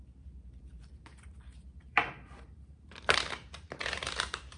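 A deck of tarot cards being shuffled by hand: a few short rustling shuffles of the cards, the loudest about three to four and a half seconds in.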